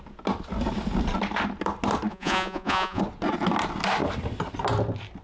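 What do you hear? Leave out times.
A super-glued plastic battery case being pried open with hand tools. For most of the stretch there are scattered clicks, taps and scrapes.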